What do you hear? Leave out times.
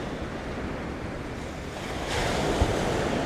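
Ocean surf breaking on a beach.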